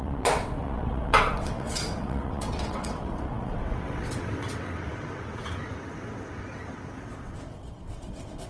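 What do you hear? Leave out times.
Bar clamps and metal tools clicking and knocking against a thick wood block as it is clamped up.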